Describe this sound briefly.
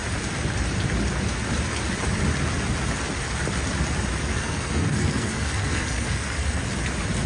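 Steady rain falling.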